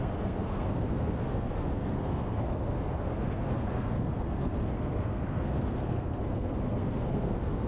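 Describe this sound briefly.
Steady road noise of a car driving: an even low rumble of tyres and engine, with some wind noise.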